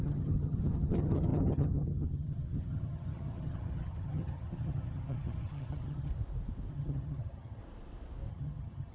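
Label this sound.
wind noise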